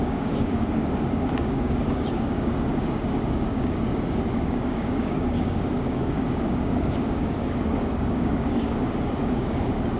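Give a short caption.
Steady low engine rumble of a ship under way.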